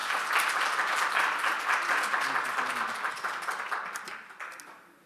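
Audience applauding: dense clapping that holds steady, then dies away about four to five seconds in.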